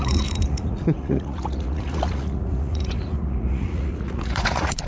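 Wind rumbling on the microphone and water lapping, with a few short splashes and rattles as a hooked pinky snapper is reeled up and swung out of the water on light spinning gear; the loudest rattle comes near the end.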